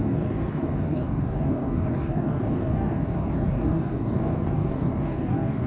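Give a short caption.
Boeing 737 cabin noise heard from a window seat over the wing during descent: a steady deep rumble of jet engines and airflow, with a few faint steady hums running through it.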